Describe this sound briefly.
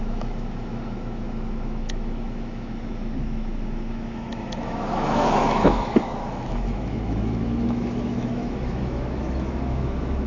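Car driving slowly, heard from inside the cabin: a steady low engine and road rumble.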